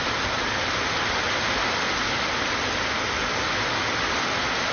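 Heavy rain falling on a wet road in a steady, even hiss, mixed with the noise of vehicles on the waterlogged surface.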